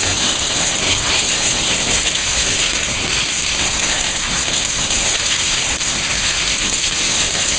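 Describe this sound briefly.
Heavy monsoon downpour: a steady, dense hiss of rain falling on pool water, the concrete deck and roofs, with a fine crackle of individual large drops.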